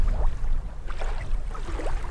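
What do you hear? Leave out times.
Wind buffeting the microphone with a steady low rumble, over small waves washing on the sandy shore.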